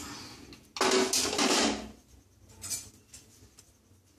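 Metal clatter of an aluminium pressure cooker being handled, starting sharply about half a second in and lasting about a second, then a few faint ticks of a spoon against the pot.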